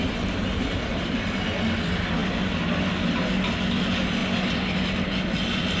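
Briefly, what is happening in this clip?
Steady engine drone with a constant low hum under a wash of wind and water noise, from the harbour's boat traffic.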